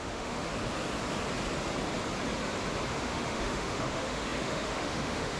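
Steady rush of a river's white water pouring over the top of a waterfall, close by.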